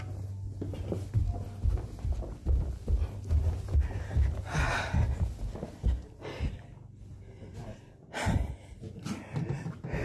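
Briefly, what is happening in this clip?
A man panting heavily as he hurries up carpeted stairs.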